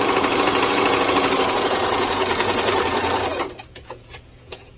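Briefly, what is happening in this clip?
Electric domestic sewing machine stitching a seam.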